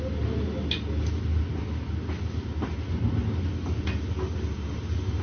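A steady low machine hum, with a few faint light clicks over it.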